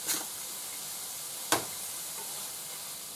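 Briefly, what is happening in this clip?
Cabbage stir-fry sizzling faintly in a frying pan.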